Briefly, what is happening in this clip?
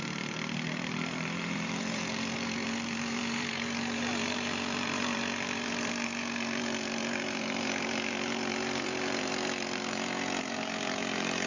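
Pulling garden tractor's engine at full throttle, dragging a weight-transfer sled.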